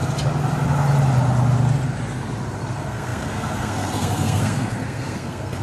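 Vintage cars driving past in a slow procession, their engines making a low steady hum with tyre and road noise. The hum swells loudest about a second in as one car passes close, with a smaller swell around four seconds in.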